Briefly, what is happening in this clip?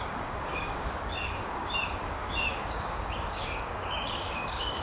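Small birds chirping and singing in repeated short high notes, in bursts through much of the time, over a steady outdoor background hiss with a low rumble.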